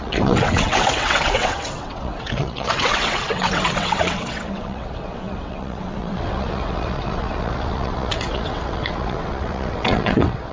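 A hooked largemouth bass splashing and thrashing at the surface as it is fought toward a kayak. There are several bouts of splashing, and the loudest comes about ten seconds in.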